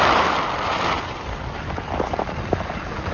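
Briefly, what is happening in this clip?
Steady wind and road noise from a moving vehicle.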